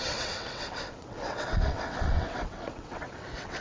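Close, soft breathy rustling noise for about a second, then two dull low thumps about two seconds in, half a second apart, like handling bumps near the microphone.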